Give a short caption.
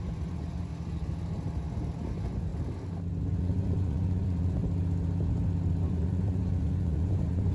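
Diesel train running, heard from inside a passenger coach: a steady low engine drone with running noise.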